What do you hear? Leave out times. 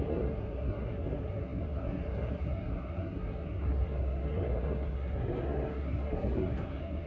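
ScotRail Class 334 electric train heard from inside the carriage while it runs.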